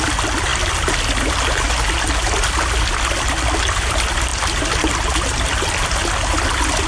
Running Stream with rocks splashing, rubbing, gravel, walking
Recorded with an iPhone SE. A soothing steady stream with some nearby pebbles being lightly tossed into the water. Some rubbing of hands & rocks, and light walking on nearby stones. Some light humming from a nearby road.
Thank you for using my sound for your project.
splash, crunch, plunk, pebbles, river, relaxing, nature, creek, soothing, walking, gentle, flow, relax, flowing, ambient, rocks, water, water-flow, stream, field-recording, babbling, brook, stones, rubbing